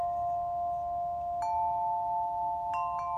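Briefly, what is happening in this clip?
Small chime bells ringing: sparse struck notes that hang and slowly fade.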